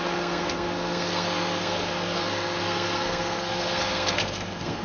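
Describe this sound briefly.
Excavator engine running steadily with a hydraulic whine that shifts in pitch, while the hydraulic grapple handles stone, giving scattered knocks and clunks.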